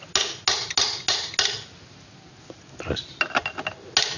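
Hammer tapping a steel drift against the differential's bearing adjuster nut, metal on metal: five sharp strikes about three a second, a few lighter ticks, then one more strike near the end. Each tap moves the crown wheel to set the backlash between pinion and crown wheel.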